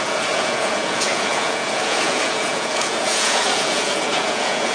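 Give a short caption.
Battered chicken pakora deep-frying in a kadai of hot oil, a steady loud sizzle.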